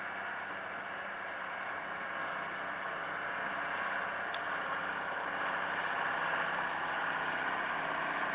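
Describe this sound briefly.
New Holland 8560 tractor's six-cylinder diesel engine running under load while pulling a reversible plough.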